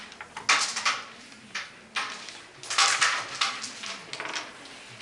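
Carrom striker and carrom men clacking against each other and on the board surface: several separate sharp clacks, with a quick cluster about three seconds in.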